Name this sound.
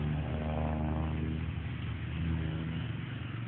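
engine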